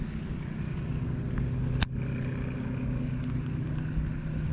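A steady low engine-like drone over wind noise, with one sharp click about two seconds in.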